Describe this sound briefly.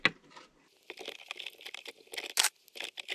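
Small plastic clamp-on current sensors and their leads handled among the wires of a breaker panel, giving a run of short clicks and crackles as the sensors snap shut around the circuit wires.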